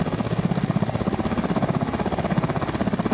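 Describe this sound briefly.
Mi-17V5 military helicopter hovering.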